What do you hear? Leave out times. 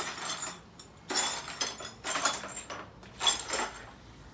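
Broken glass shards swept with a broom into a plastic dustpan.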